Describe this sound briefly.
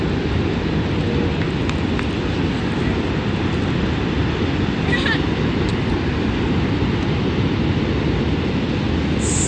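Steady low rumble of ocean surf mixed with wind on the microphone, holding an even level throughout.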